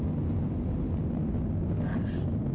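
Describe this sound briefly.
Airbus A320 cabin noise heard from a seat well behind the wing during the climb just after take-off: the engines at climb thrust and the airflow make a loud, steady, low-pitched noise.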